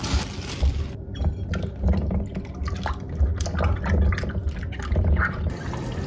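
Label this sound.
lettuce, tap water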